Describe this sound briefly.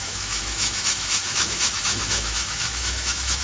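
Diced red onion sizzling steadily as it fries in olive oil in a nonstick pan.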